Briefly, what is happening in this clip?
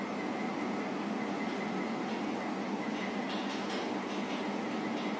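Steady train noise at an unchanging level, with faint clicks now and then.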